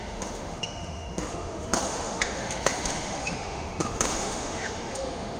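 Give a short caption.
Badminton rackets striking a shuttlecock back and forth in a doubles rally.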